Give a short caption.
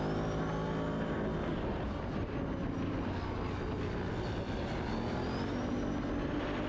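2024 Renegade's engine running while driving, its pitch rising and falling again and again as it revs up and eases off.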